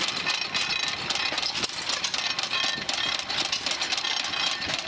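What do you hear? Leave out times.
Economy single-cylinder hit-and-miss engine running, with a rapid, steady mechanical clatter, driving a pump jack that works a hand water pump.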